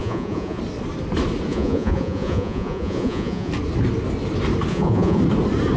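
Bowling balls rolling down wooden lanes, a steady low rumble, with a few sharp clacks of pins and ball-return machinery.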